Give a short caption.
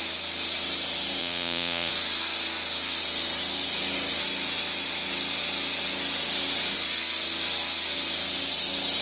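Table saw running while cutting OSB panels to length, a steady machine noise with a low hum.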